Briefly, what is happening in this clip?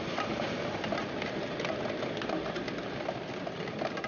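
Steady rain patter, with many single drops ticking sharply and irregularly through it.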